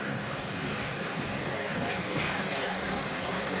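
A vehicle engine running steadily with a low hum under a constant rushing noise, as from the tow vehicle pulling the ride carriage.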